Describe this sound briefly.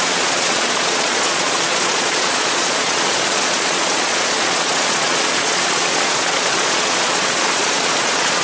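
Heavy rain falling in a steady downpour: an even, unbroken hiss of rain.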